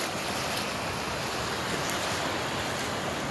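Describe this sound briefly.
Steady rushing and splashing of floodwater as vehicles drive through a deeply flooded street.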